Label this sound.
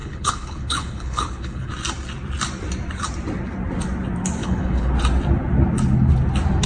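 chewing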